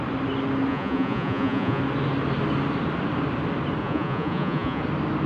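Steady low engine hum with traffic noise, even throughout, with a few faint high chirps over it.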